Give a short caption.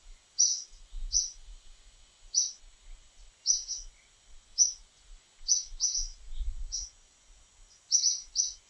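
A bird calling over and over.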